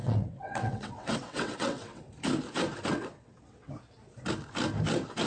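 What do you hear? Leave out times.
Raw beetroot being grated by hand on a stainless-steel box grater.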